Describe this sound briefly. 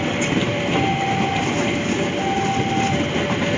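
Level-crossing warning alarm chiming a slow alternating two-tone 'ding-dong' throughout as a KRL Commuter Line electric train (ex-JR 205 series) approaches.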